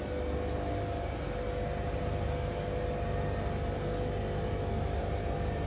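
Steady indoor room ambience of a museum gallery: a continuous low rumble and hum with a faint steady tone above it, no clear voices.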